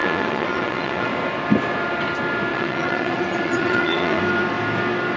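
Steady drone of a crane's engine, with several constant tones, while it holds a suspended precast concrete balcony slab. A single short knock sounds a little under two seconds in.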